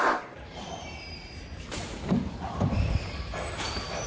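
A sharp hit with a brief ringing tail just after the start, then a low rumble and a few dull thumps and knocks, like handling noise around a vehicle door.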